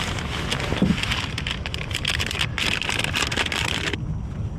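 Hands rummaging through a plastic tackle tray, with lures and their packaging clicking, rattling and crinkling, and one louder knock about a second in. Shortly before the end the handling stops and only a low, steady background noise remains.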